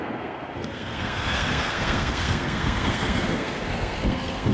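Aircraft noise buffeted by wind. For about the first second a Boeing 737-800's jet engines run on the runway. After a sudden change, gusty wind rumbles on the microphone, with a faint steady high whine for a second or two.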